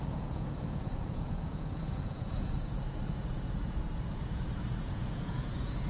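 Street traffic: vehicles passing with a steady low rumble. A faint high whine rises and falls near the end.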